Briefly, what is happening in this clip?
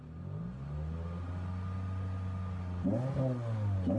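Toyota Corolla TSport's 1.8-litre VVTL-i four-cylinder engine revved while parked.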